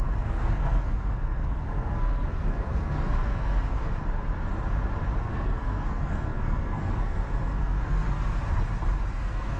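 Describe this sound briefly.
Steady low rumble of a car being driven, its tyres and engine running continuously with no sudden events. A faint steady high tone runs underneath.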